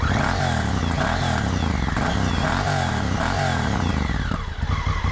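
Honda Africa Twin Adventure's 998 cc parallel-twin engine heard through its stock exhaust, revved about five times in quick succession, then settling to idle near the end.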